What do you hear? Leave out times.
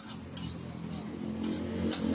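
Metal tongs clinking and scraping in a frying pan as shaved kebab meat is stirred and fried over a gas burner, with a light sizzle.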